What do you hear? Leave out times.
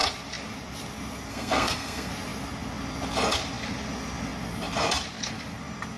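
Pile driver hammering concrete ground piles.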